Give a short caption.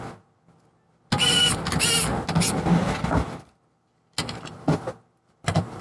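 Plastic laptop speaker assemblies being handled and pressed into place in an opened MacBook Pro's aluminium case. The sound comes in several short bursts of scraping and clicking, some with brief squeaks.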